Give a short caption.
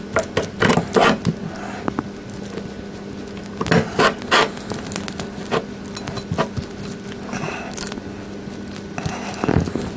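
Silicone basting brush dabbing and spreading marinade over a raw chicken leg on a ceramic plate: scattered light clicks and taps.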